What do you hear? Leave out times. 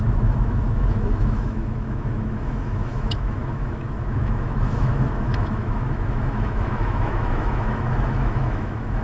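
Steady road and engine rumble of a moving car, with a few faint ticks over it.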